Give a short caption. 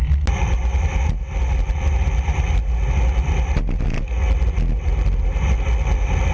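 Heavy wind buffeting on a bicycle-mounted camera's microphone during a fast road-bike descent: a loud, steady, low rumble.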